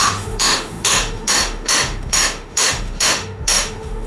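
A hammer striking the ball joint in a Mercedes W126 front steering knuckle clamped in a vise: nine sharp metal-on-metal blows a little under half a second apart, each with a metallic ring. The ball joint is sitting skewed in its bore.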